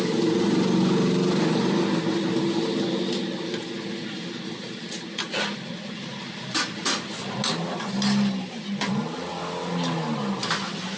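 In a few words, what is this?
cooking pot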